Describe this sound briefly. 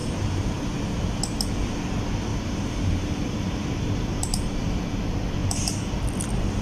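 Computer mouse button clicking: about ten single sharp clicks at uneven intervals, over a steady low room hum.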